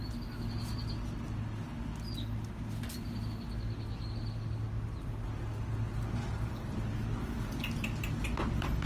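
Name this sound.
dog eating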